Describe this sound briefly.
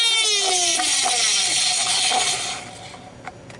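Rodin-coil double-pulse sphere motor whining as its magnet sphere spins, the pitch gliding up and down with the spin speed.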